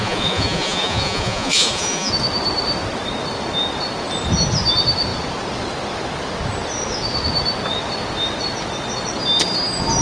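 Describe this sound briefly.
A three-piece takedown atlatl dart strikes home beside the target with one sharp smack.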